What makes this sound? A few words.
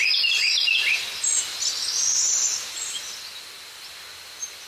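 songbird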